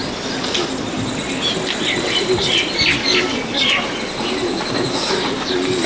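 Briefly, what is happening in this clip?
Small birds chirping in short, repeated calls over a faint, steady high-pitched whine.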